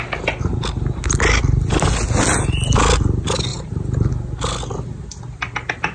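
Ragdoll cat purring steadily close to the microphone. Scuffs and clicks from her head rubbing against the phone come in over the purr, loudest between about one and three seconds in.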